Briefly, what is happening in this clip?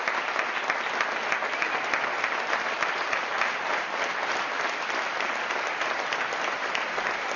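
Audience applauding: many hands clapping, starting suddenly, holding steady.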